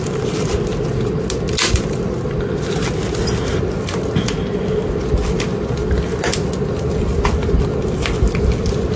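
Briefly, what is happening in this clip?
Slime being kneaded and stretched by hand as coconut oil is worked in: a string of small sticky clicks and pops.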